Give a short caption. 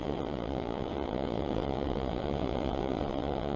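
Ocean surf breaking and washing over a rock shelf: a continuous rush of water that swells louder now and then as each wave comes in.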